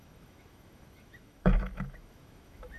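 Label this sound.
knock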